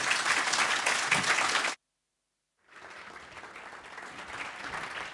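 Audience applauding: loud applause that breaks off abruptly a little over one and a half seconds in, about a second of silence, then fainter applause resumes.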